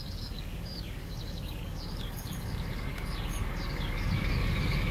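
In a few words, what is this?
diesel locomotive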